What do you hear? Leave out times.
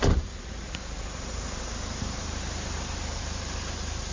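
Car doors of a Kia Morning hatchback being handled.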